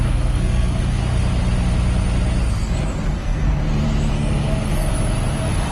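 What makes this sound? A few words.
truck engine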